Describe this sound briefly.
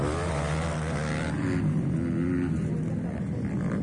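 Several motocross dirt bikes racing on a dirt track, their engines revving up and down in overlapping waves as riders accelerate and shift.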